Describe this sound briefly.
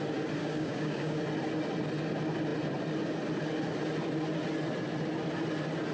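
Open-top freight wagons of a long freight train rolling past on the rails, a loud, steady running noise of wheels on track with no breaks.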